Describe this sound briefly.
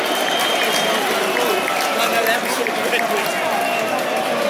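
Football stadium crowd: a steady din of thousands of voices, with several thin high whistles coming and going over it.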